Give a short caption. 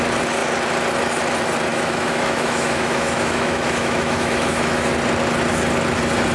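Engine of a pressure washer running at a steady high speed, a constant droning hum with a hiss over it.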